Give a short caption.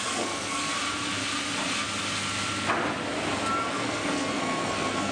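StrojCAD D9 double-blade circular sawmill running: a steady high whine from the saw head with a continuous hiss, and a few sharp knocks as sawn boards move on the chain conveyor.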